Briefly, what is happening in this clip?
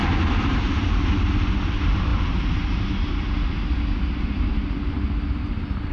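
Avro Vulcan's four Rolls-Royce Olympus turbojets running as the bomber flies low with undercarriage down. A high wavering whine swells and glides up and down in pitch over the engine rumble, growing louder.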